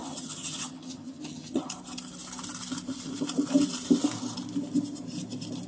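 Shaving brush scrubbing soap lather into a bearded face: faint, scratchy bristle strokes with small clicks, over a low steady hum.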